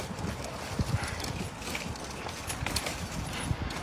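Footsteps on a concrete sidewalk, soft thumps about two a second, over the low rolling rumble of a pushed four-wheeled pet stroller.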